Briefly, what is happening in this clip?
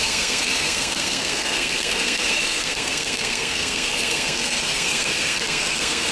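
Model C62 steam locomotive pulling a container freight train along model railway track.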